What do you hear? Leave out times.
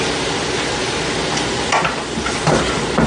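Onions, green bell pepper and garlic sizzling in butter in a frying pan, with a spoon knocking and scraping against the pan.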